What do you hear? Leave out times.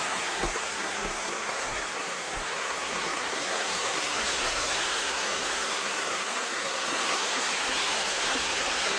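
Shallow stream babbling over stones: a steady rush of flowing water.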